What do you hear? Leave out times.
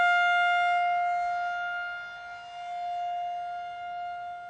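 Federal Signal 2001-SRN rotating outdoor warning siren sounding a steady alert tone, swelling and fading in loudness as the horn turns toward and away.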